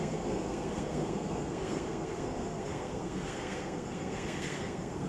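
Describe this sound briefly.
Paris Métro MF 67 steel-wheeled train running, heard from inside the car: a loud, steady rumble of wheels on rails with a few faint clicks.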